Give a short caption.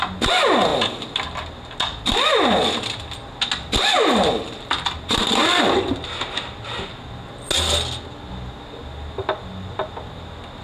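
Air ratchet spinning out 10 mm bolts on a 6T70E transmission case.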